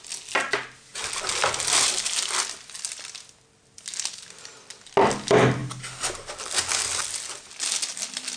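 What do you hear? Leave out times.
Clear plastic packaging crinkling and rustling in gloved hands as bagged rifle parts are handled and unpacked, with soft knocks of items being set down.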